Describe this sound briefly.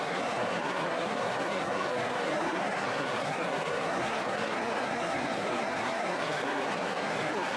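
Rushing river water, a steady hiss of flowing whitewater.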